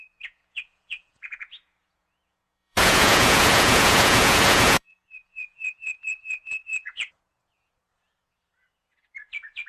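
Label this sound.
static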